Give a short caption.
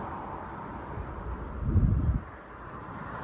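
Road traffic passing close by, one vehicle after another swelling and fading.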